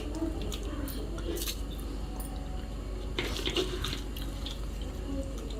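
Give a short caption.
Hands squeezing wet grated coconut in a wire-mesh sieve, pressing out the thick first coconut milk so that it drips and trickles into the bowl below, with a few brief wet squishes.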